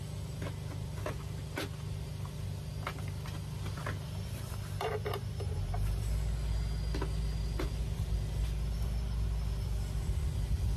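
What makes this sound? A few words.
spanner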